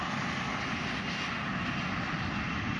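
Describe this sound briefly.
Canadair CRJ-900ER's two rear-mounted General Electric CF34-8C5 turbofans at takeoff thrust: a loud, steady jet roar with a high whine through the takeoff roll and liftoff.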